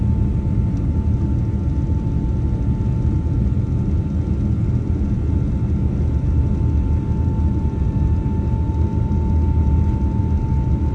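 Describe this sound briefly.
Airliner cabin noise in flight aboard a Boeing 777-200ER: a steady low rumble of airflow and engines, with a constant thin whining tone above it.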